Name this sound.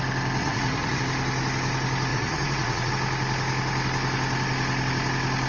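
tractor engine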